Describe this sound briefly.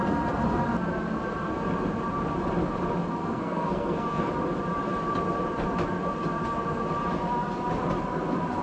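Miniature ride-on train running along a ground-level track: a steady whine over a constant rumble of wheels on the rails.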